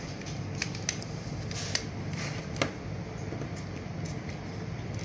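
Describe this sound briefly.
Sharp plastic clicks and knocks from a clip-on LED ring light as a smartphone is fitted into its spring clip.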